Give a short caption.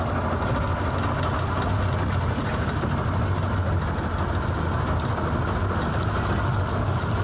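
Boat engine running steadily under way.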